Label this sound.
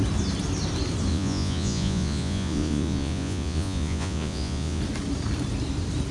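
bird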